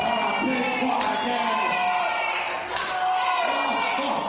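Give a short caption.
A small crowd shouting drawn-out calls.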